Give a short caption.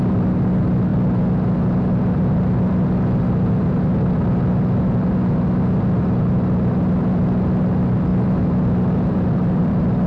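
Supermarine Spitfire's V12 piston engine and propeller running steadily in cruising flight, heard from inside the cockpit as a loud, unchanging drone with a strong low hum and rushing air.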